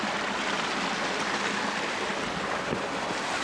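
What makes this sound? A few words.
stream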